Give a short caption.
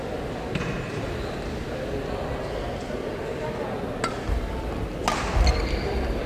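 Badminton rally.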